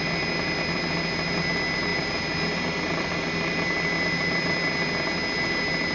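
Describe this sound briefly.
Steady engine and rotor drone of the aircraft carrying the camera, heard from on board, most likely a news helicopter: a constant low hum with a steady high whine over a noisy hiss.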